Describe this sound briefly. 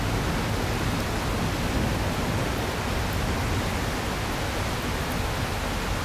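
Heavy rain falling steadily as an even hiss.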